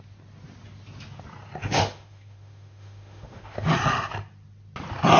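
Shiba Inu dog vocalizing in three outbursts: a short one about one and a half seconds in, then two longer ones, the last the loudest.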